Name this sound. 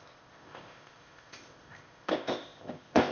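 hand tools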